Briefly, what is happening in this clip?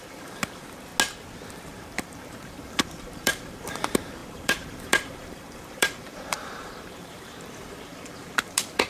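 Hatchet chopping through a rack of lamb ribs on a wooden stump.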